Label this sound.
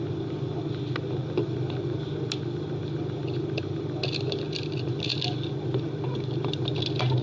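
clockwork toy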